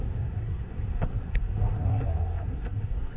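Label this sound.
vehicle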